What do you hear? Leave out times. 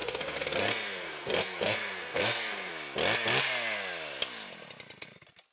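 Two-stroke chainsaw engine: a few short sputters.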